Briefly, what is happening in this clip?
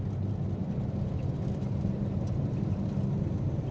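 Semi truck's diesel engine running steadily under way, a constant low drone heard from inside the cab.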